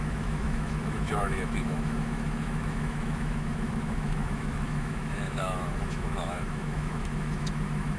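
Steady low road and engine rumble inside a moving car's cabin, with a few short vocal sounds breaking in.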